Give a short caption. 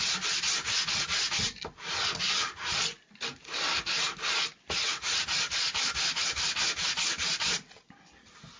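Hand sanding of wood with sandpaper wrapped on a block: rapid back-and-forth strokes in long runs.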